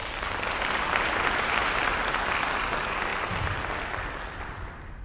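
Audience applauding, the clapping dying away over the last couple of seconds.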